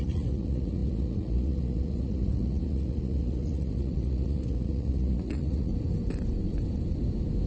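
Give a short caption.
Airliner cabin noise on final approach, heard from a window seat over the wing: a steady low rumble of the jet engines and rushing air with a steady hum, broken by a few brief clicks.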